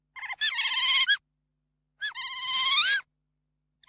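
Otter vocalizing: three high-pitched, warbling squeals of about a second each, each bending upward in pitch near its end.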